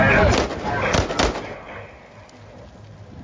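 Three gunshots fired at a shark, the first about half a second in and the last two close together, over shouting voices at the start.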